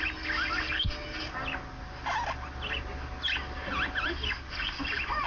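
Budgerigar warbling and chattering: a steady stream of quick chirps and short rising and falling whistles. One dull low thump about a second in.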